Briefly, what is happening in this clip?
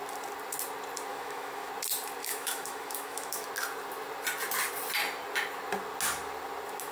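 Hen's eggs being cracked into a nonstick frying pan of cooking pumpkin: a string of sharp shell cracks and taps over a low steady hum from the pan.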